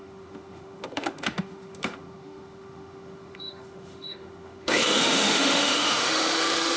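Homia Dansa baby food maker: clicks as its lid is fitted, two short beeps from its control buttons, then about five seconds in its blender motor starts and runs steadily with a high whine, puréeing cooked peas.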